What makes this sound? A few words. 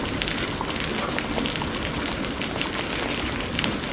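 rain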